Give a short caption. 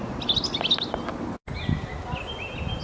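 European robin singing.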